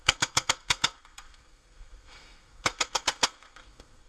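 Paintball marker firing two rapid strings of about six or seven sharp pops each, roughly seven shots a second. The strings come about a second and a half apart, and each is followed by one straggling shot.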